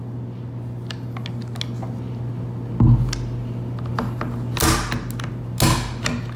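Bolt of a Mosin-Nagant obrez being worked by hand: a few light metal clicks, a dull thump, then two sharp metallic clacks about a second apart, the loudest sounds, each ringing briefly.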